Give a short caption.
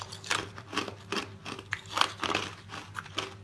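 Ice being bitten and chewed close to the mouth.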